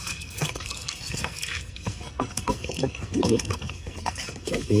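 Metal spoon clicking and scraping in a heavy black pan as roasted peanuts are tipped in and stirred through the food: a string of short sharp clicks and taps.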